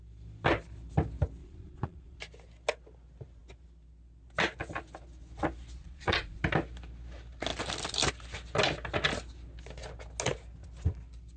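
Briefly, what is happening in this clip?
Cards and paper being handled on a tabletop: a series of sharp taps and knocks.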